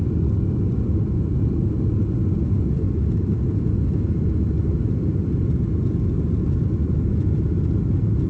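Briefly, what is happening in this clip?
Cabin noise of a Boeing 737-800 in its initial climb after takeoff: the CFM56-7B24 turbofan engines at climb thrust, heard from inside the cabin as a loud, steady rumble with faint steady tones above it.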